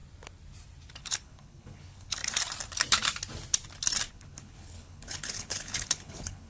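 Hard plastic toys clattering and knocking against each other as a hand rummages through a pile of them: a few single clicks, then two spells of dense rattling, one in the middle and one near the end.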